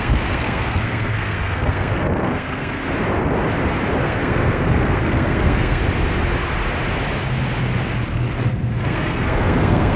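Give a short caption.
Wind rumbling and buffeting on an action camera's built-in microphone on a motorcycle at riding speed, with the 1997 Honda VFR750F's V4 engine faintly underneath, its pitch rising and falling with the throttle.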